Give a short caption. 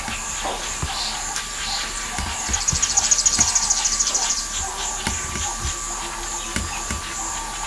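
Outdoor bush ambience: a steady high-pitched insect chorus.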